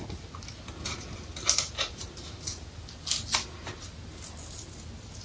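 Scissors snipping painter's tape, a few faint sharp snips and crinkles, most of them about two seconds in and again about three and a half seconds in.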